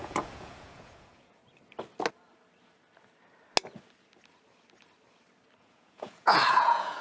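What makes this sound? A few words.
metal fittings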